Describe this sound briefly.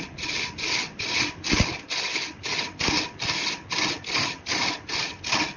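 A wood lathe spins a large cylindrical blank while a hand-held turning chisel cuts along its surface, making a dense scraping, shaving noise as the dark outer layer is taken down to clean wood.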